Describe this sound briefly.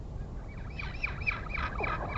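Royal albatross chick calling.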